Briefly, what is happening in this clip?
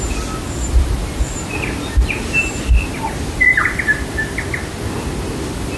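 Tui calling faintly in the distance: scattered short whistled and clicking notes in small clusters over an otherwise near-silent background.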